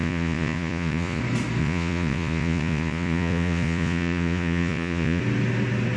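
Steady low hum of a household appliance's fan running, with a few faint clicks.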